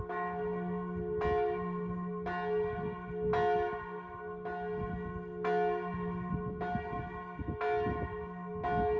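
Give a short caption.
Church bells tolling the death knell (glas): the large bell swinging in full peal while a smaller bell is struck in tolls, giving a steady run of evenly spaced strokes whose ringing tones carry over from one stroke to the next.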